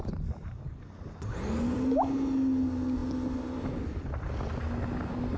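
Low rumble of wind on the microphone, then an engine comes in about one and a half seconds in. It rises quickly in pitch and settles into a steady run, with a short rising whine just after it catches. The engine grows quieter for the last couple of seconds.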